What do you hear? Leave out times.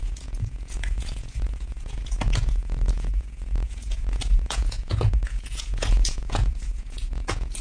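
Foil trading-card pack wrappers being torn open and crinkled by hand: a run of irregular crackles and short rips.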